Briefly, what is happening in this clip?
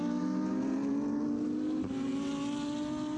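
GT3 race cars accelerating along the circuit, engines climbing in pitch and dropping sharply at each upshift, one shift after another, with more than one car heard at once.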